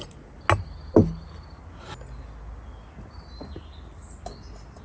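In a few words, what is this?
knocks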